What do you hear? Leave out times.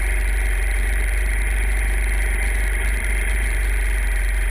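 Honda 50cc single-cylinder four-stroke dirt bike engine idling steadily, very loud and close to the microphone.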